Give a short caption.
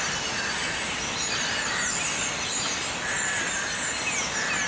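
Diced onions sizzling in oil in a stainless steel pot, a steady sizzle full of fine crackles.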